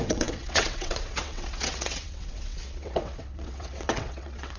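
Plastic wrap crinkling and tearing as a sealed trading card box is unwrapped, dense in the first two seconds, then a few scattered crinkles.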